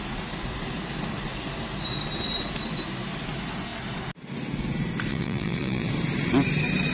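Steady running noise inside a car's cabin as it moves slowly. About halfway through it cuts off suddenly and gives way to outdoor ambience with a steady low hum.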